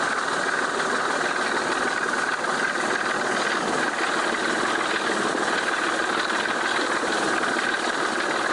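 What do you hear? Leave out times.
Diesel locomotive D5217's Sulzer 6LDA28 six-cylinder engine working flat out, a loud, steady thrash that does not change.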